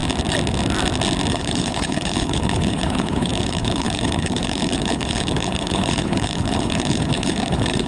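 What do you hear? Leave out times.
Mountain bike riding fast down a rough gravel singletrack: steady wind buffeting on the microphone mixed with the rattle of tyres and bike on loose stones.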